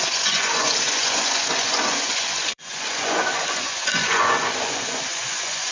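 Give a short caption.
Bengal gram dal deep-frying in hot oil in a metal wok.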